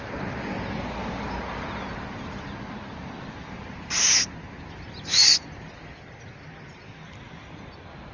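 Steady background hum of distant traffic, with two short, loud, hiss-like sounds about a second apart, a little over three and a half seconds in.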